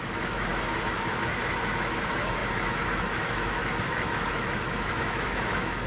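Humvee diesel engine running steadily at idle close by, a constant low hum under a broad steady noise.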